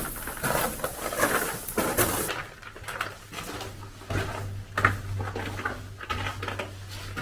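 Footsteps scuffing over the wet rock floor of a narrow mine tunnel, an uneven run of soft knocks with some echo.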